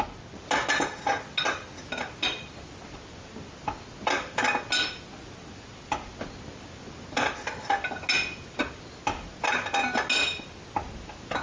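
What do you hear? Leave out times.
A 24 mm 12-point box-end wrench clinking in short irregular clusters on the oil pressure sensor of a 3.5-litre V6: the wrench is fitted onto the sensor, turned a little, lifted off, flipped and refitted, over and over.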